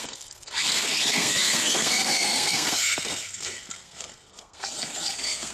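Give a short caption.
ARRMA Kraton 6S RC truck's brushless electric motor whining up and down in pitch through repeated bursts of throttle, mixed with the hiss of its tyres in dirt and gravel.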